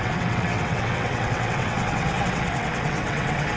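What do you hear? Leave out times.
Farm tractor engine running steadily at idle.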